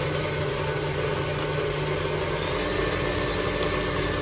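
Electric mixer motor running steadily, beating a molasses cake batter.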